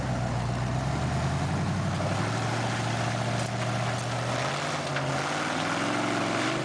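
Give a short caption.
Rock-crawling buggy's engine running under load, its speed rising and falling as the throttle is worked while it climbs a rock ledge, with a few sharp knocks from the buggy on the rock.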